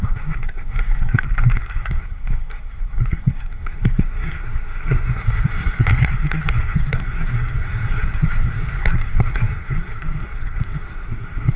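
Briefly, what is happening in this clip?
Skis sliding and carving through snow, picked up by a camera worn by the skier: a steady low rumble with many small knocks from bumps along the way.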